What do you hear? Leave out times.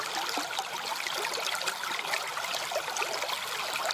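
Shallow creek water running over stones along an icy edge: a steady babbling of many small splashes and trickles.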